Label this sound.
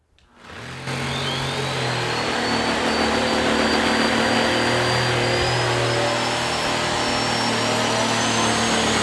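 vacuum cleaner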